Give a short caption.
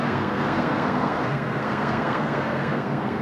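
A field of IMCA Hobby Stock race cars running at racing speed: several engines blending into one steady drone.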